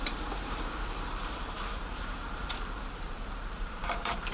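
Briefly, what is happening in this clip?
Objects being handled and set down on a hard tabletop: a handful of short, sharp knocks and clicks from a wooden folding ruler, a kitchen scale and a knife in its sheath. Under them runs a steady, low background rumble.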